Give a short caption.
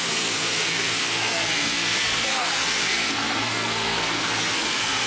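Automatic tunnel car wash's wash cycle heard from inside the car: water spray and washing equipment beating on the body and soaped-up windows in a loud, steady rush over a low machine hum.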